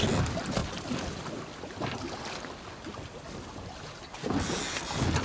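Wind buffeting the microphone over sea water washing around a small fishing boat, with a louder rush of noise about four and a half seconds in.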